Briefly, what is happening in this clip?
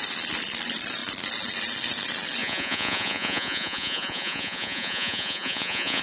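MIG welding arc from a cobot-held torch burning continuously, a steady crackling hiss with sparks spitting off the weld.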